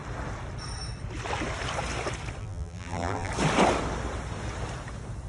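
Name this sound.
waves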